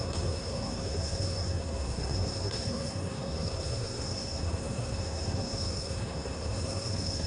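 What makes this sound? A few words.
ambient soundscape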